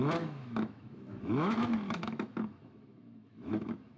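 Lamborghini Huracán's V10 revved from idle: two sharp blips about a second and a half apart, each falling back with crackles and pops from the exhaust, then a short third blip near the end.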